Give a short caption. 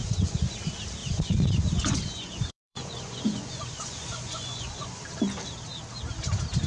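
Metal ladle clinking and scraping against an aluminium cooking pot as a braised pig leg is lifted out of its broth onto a wooden chopping board.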